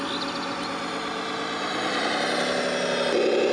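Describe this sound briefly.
Engine sound of a radio-controlled Komatsu HD 405 dump truck model running steadily.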